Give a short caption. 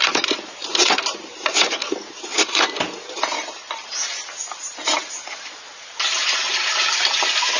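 Kitchen knife cutting green papaya into chunks on a wooden cutting board: a run of sharp, irregular chops and knocks.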